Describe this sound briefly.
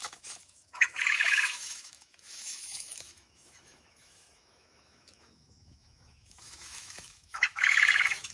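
A quail in an aviary, disturbed on its nest as its eggs are collected.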